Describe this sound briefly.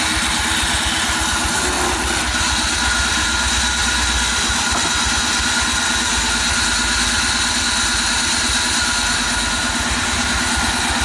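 Large band sawmill running steadily, its blade cutting lengthwise through a mahogany log, a constant loud mechanical drone with a steady whine over it.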